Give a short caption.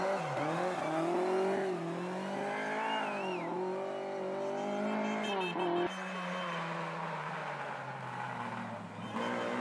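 Rally cars' engines revving hard through a hairpin, one car after another. The pitch rises and falls with each lift and gear change.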